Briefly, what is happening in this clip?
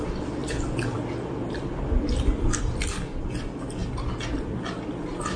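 Eating by hand: fingers mixing rice and mutton curry on plates, with chewing and many small irregular clicks and smacks of fingers and food against the plates, over a steady low hum.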